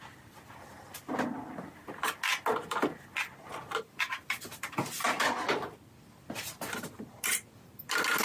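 Small items being taken out of a clear methacrylate organizer: after a near-quiet start, irregular clicks and clatters of plastic and metal hair grips and nail scissors against the acrylic, with one longer rattle about eight seconds in.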